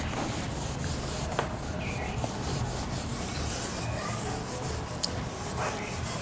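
A cloth steadily rubbing on a whiteboard, wiping off marker drawings.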